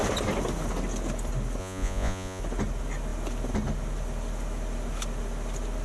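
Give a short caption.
Jeep Wrangler Unlimited (JK) driving, a steady low rumble with a few sharp knocks and rattles from the body and suspension, three of them standing out.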